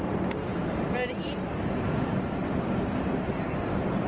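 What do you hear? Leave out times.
Jet airliner cabin noise: a steady engine roar with a constant low hum, with indistinct voices of people talking in the cabin over it.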